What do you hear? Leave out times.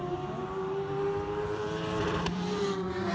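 Engine of an open-wheeled Seven-style sports car accelerating on the track with its pitch climbing.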